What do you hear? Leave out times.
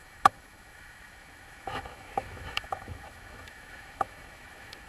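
Steady wind noise on an action camera's microphone during a tandem paraglider launch and flight.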